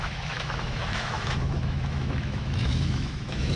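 Wind rumbling on the microphone over the low, steady running of idling truck and Jeep engines.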